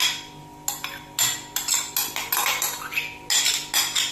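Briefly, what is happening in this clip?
A metal spoon clinking and scraping against a bowl in several quick runs of sharp taps as grated carrot is knocked out into the pan.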